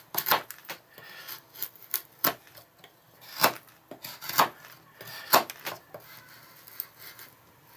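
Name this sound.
knife on wood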